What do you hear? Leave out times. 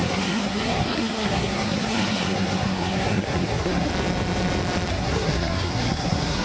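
DJI Phantom 2 quadcopter's motors and propellers buzzing loudly close to the on-board camera, a steady multi-toned drone with wind rush on the microphone.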